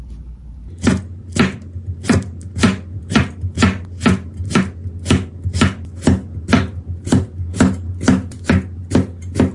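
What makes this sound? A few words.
knife chopping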